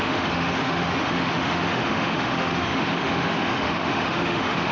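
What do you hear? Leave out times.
Dodge Ram's Cummins inline-six turbodiesel idling steadily, with no revving.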